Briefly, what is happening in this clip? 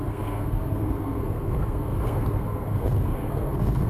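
Steady engine and tyre rumble of a moving car, picked up by a dashcam inside the cabin.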